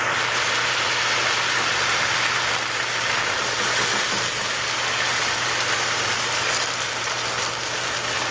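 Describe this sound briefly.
Baby bok choy sizzling and steaming in a very hot sauté pan just after white wine is poured into the hot oil: a loud, steady hiss.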